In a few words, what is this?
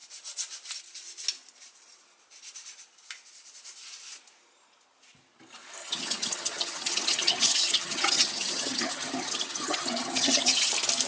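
water tap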